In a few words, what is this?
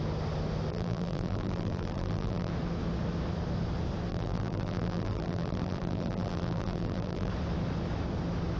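outboard motor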